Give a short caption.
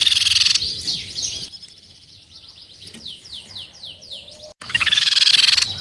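Crescent-chested babbler (tepus pipi perak) calling.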